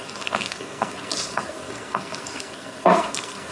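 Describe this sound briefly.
Close-up wet eating sounds: irregular mouth smacks, chewing and sticky clicks as oxtail kare-kare in its thick peanut sauce with rice is eaten by hand.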